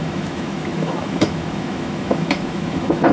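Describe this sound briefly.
Light plastic clicks and knocks as an Olympus LI-50B Li-ion camera battery and a small 3D-printed charger cradle are handled and the battery is fitted into the cradle.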